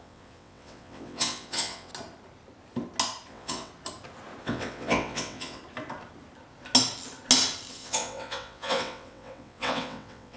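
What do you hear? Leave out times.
Hand wrenches and a ratchet working the nuts of a cast-iron manifold on a Chevy 216 cylinder head, making irregular metallic clinks and clicks, with two stretches of rapid ratchet-like ticking as the nuts are turned off.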